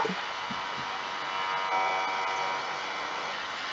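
Steady faint electrical hum and hiss in the recording background, with several thin steady tones, after a last spoken word at the very start.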